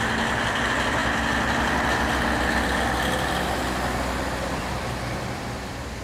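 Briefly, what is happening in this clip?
KiHa 40 diesel railcar pulling away: its diesel engine running under a steady rumble of wheels on rail.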